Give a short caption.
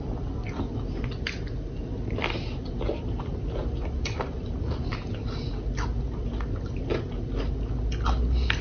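A person chewing and biting into crunchy food close to the microphone: a meal of loaded tortilla-chip nachos and fried chicken wings. Many short, sharp crunches come irregularly between stretches of wet chewing.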